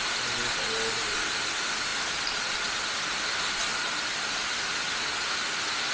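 Steady forest ambience at dusk: an even hiss with a constant high-pitched drone, typical of a tropical insect chorus. A short murmur of a voice comes about half a second in.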